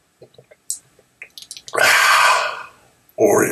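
A man's mouth clicks softly a few times, then he lets out a loud breathy sigh lasting under a second, and near the end starts a short voiced sound.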